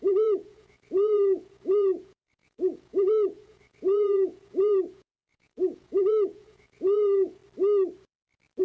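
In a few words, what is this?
owl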